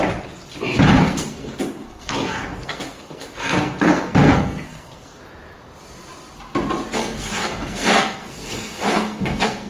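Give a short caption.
A plastering trowel scraping and tapping in short, irregular strokes as sand-and-plaster render is worked and spread into an electrical chase in the wall.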